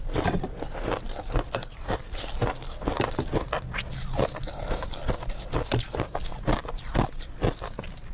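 Compacted shaved ice being chewed, crisp irregular crunches about two times a second.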